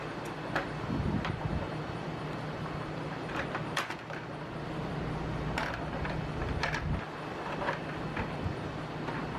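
Plastic front cockpit panels of a Triumph Tiger 800 clicking and knocking as they are worked loose and pulled off by hand, with a dozen or so sharp clicks, the loudest about three and a half and five and a half seconds in, over a steady low hum.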